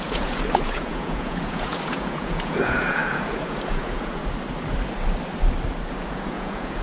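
Shallow rocky trout creek flowing, a steady rush of water over stones, with a short high-pitched tone about three seconds in.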